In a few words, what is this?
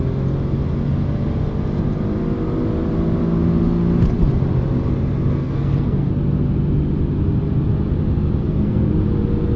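car engine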